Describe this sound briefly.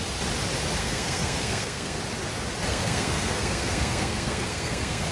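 Canim River white water rushing over rock ledges above Canim Falls.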